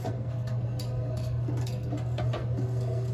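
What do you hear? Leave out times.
Breakfast-shop kitchen at work.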